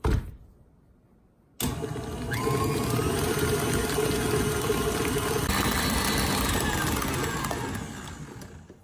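KitchenAid Artisan stand mixer: a loud clunk as the tilt head comes down, then about a second and a half later the motor starts and runs steadily at medium-high speed, its flat beater whipping cream cheese and butter for icing. Its whine glides up as it speeds up, and it slows and dies away near the end as it is switched off.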